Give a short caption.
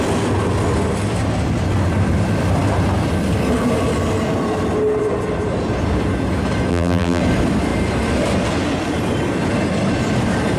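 Intermodal freight train of trailers on flatcars rolling past close by: a steady rumble with wheels clattering over the rail joints.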